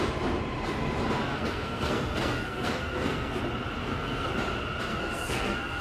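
New York City subway train in motion, its wheels clacking over the rail joints under a steady rumble. A high steady whine from the train steps up in pitch about a second in.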